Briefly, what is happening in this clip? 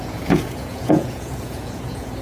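Kitchen utensils and a plastic pressure-cooker pot being put down and moved on a stone countertop.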